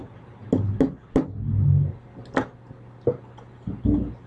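Scattered sharp knocks and clicks, about eight of them at irregular intervals, with a couple of short muffled low thumps and a faint steady low hum underneath.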